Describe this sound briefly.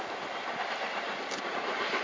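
Steam-hauled passenger train approaching and passing close by, growing steadily louder as it nears.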